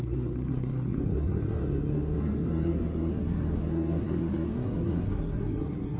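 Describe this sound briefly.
ATV engine running while riding, its pitch rising and falling with the throttle, with some rattling over rough ground.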